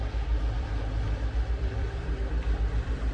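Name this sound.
boat engine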